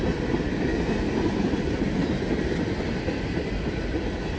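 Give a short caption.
Freight train's boxcars rolling past at close range: a steady low rumble with the clatter of steel wheels over the rails.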